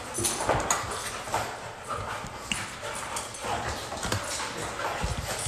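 Puppies playing in a wire exercise pen: scattered light knocks and clicks of paws and bodies on the floor and the pen, with faint dog noises.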